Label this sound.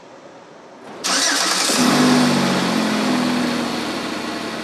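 car engine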